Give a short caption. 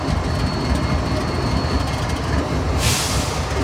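Diesel freight locomotives running as the train passes close by, a low rumble that grows steadily louder as the units draw near.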